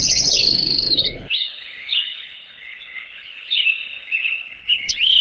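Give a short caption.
Small birds chirping and twittering without a break, many short, quick calls overlapping.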